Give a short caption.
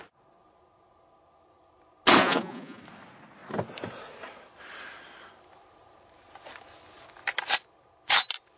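Inland M1 carbine (.30 Carbine) fired one shot at a time.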